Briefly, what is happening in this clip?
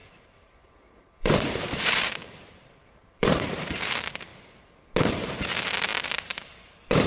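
A 25-shot, 30 mm consumer firework cake (Triplex TXB031 Bandit) firing shot after shot. Each shot is a sharp bang.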